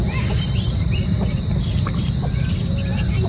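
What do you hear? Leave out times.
Outdoor pond-side ambience.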